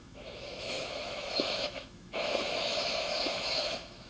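Hissing breath noise close to a microphone. A long stretch swells up, breaks off about two seconds in, then resumes as a steady stretch that cuts off suddenly just before the end.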